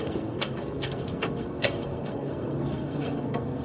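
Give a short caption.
Light metallic clinks and taps from nuts being threaded onto the spring bolts at an exhaust pipe flange and tools being handled.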